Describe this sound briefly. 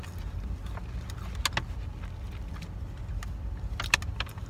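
Close-up eating sounds: chewing, with small clicks and rustles, over a steady low rumble inside a car.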